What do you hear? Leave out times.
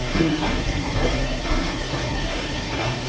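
Steady electrical mains hum, with faint, irregular soft thuds of footsteps as actors walk across a wooden stage.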